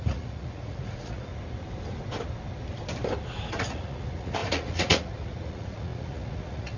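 Scattered metal clicks and knocks from the Eames chair's torsion bar and fittings being handled and slid into the chair's chassis, the loudest pair about four and a half seconds in, over a steady low hum.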